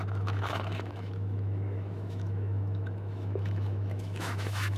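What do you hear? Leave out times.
A cardboard takeaway chicken box being handled and opened close to the microphone.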